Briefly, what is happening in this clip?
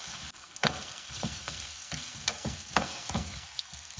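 Diced raw potatoes dropped into hot oil in a nonstick frying pan, setting off a loud sizzle that starts suddenly and slowly dies down.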